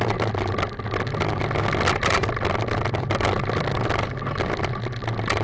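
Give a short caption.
Rally car's engine working hard, heard from inside the cabin.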